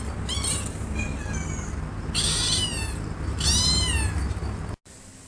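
Calico kitten meowing repeatedly, about five meows, each rising and falling in pitch, the last two the loudest, over a steady low hum. The sound drops away suddenly a little after four and a half seconds in.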